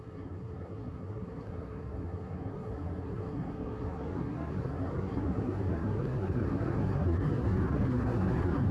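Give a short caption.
Airbus A320 cabin noise in flight.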